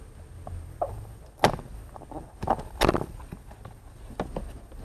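Cardboard box handled and opened by gloved hands: a series of knocks and scuffs, the sharpest about one and a half seconds in and again at three seconds, over a low steady rumble.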